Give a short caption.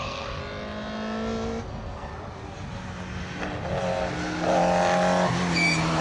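Peugeot 205 rally car's engine driven hard on a tarmac stage, its note climbing and falling with throttle and gear changes.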